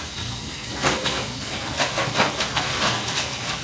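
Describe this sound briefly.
Wood fire burning in an open fireplace: the logs crackle and pop irregularly over a steady hiss.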